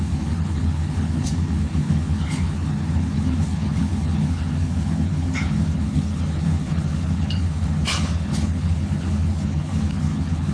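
Gas torch on a long pipe burning inside a sand mould with a steady low rumble. A few faint clicks or knocks sound over it, the clearest about seven and a half seconds in.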